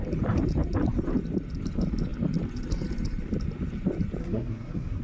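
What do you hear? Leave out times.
Mountain bike rolling fast over a rocky dirt singletrack: continuous tyre rumble with the bike rattling and clattering over rocks and roots, and wind buffeting the microphone.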